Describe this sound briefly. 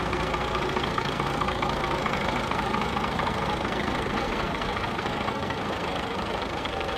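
Vintage coach's diesel engine idling steadily with a knocking beat.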